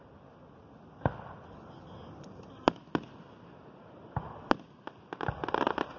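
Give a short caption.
Aerial fireworks shells bursting with sharp booms, about a dozen spread over the stretch at uneven intervals.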